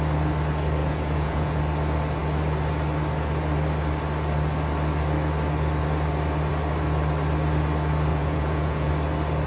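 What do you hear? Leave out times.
2019 American Standard Odyssey commercial heat pump's outdoor unit running in cooling mode: a steady machine hum with its condenser fans blowing.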